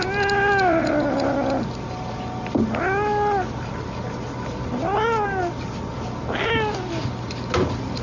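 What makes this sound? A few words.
cat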